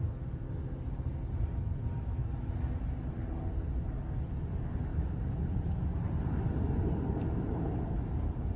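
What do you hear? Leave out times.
Boeing 757's twin jet engines at takeoff thrust.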